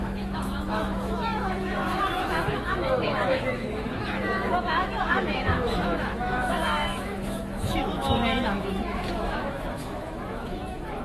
豐原第一零售市場, Fengyuan Dist., Taichung City - Very large indoor market
Very large indoor market, Market cries